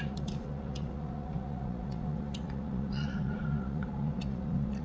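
Scattered single clicks of a computer mouse and keyboard, irregularly spaced, over a steady low electrical hum.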